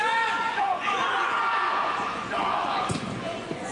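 Players' shouts and calls on a floodlit football pitch, with a single sharp thud of a football being struck hard about three seconds in.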